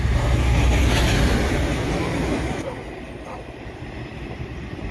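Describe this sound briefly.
Class 56 diesel locomotive passing through.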